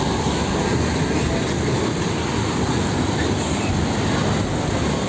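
Steady road traffic noise, with vehicles running close by.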